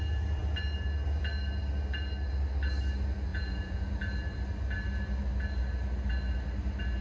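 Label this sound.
freight train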